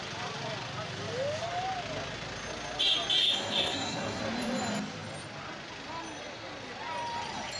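Busy street sidewalk: crowd voices over traffic noise, with a passing vehicle's shrill warning signal sounding three times in quick succession about two and a half seconds in.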